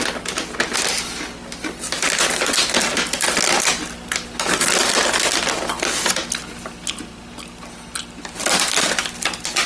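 Dog-treat packaging crinkling and crackling as it is handled, in several bursts, the last shortly before the end.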